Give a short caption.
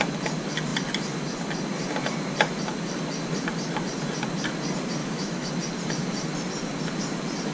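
Screwdriver and fingers working the screws of a motorcycle headlight and screen bracket.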